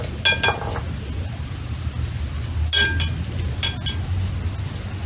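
Metal spoon clinking against a glass bowl: a couple of ringing clinks near the start, another about 3 seconds in and a fainter one about a second later, over a steady low hum.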